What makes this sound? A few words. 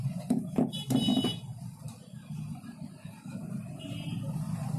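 rumble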